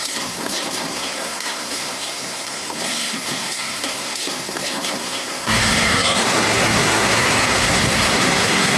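Light clicks and knocks of steel machine parts being handled over workshop background noise. About five and a half seconds in, a louder steady hiss with a faint hum takes over.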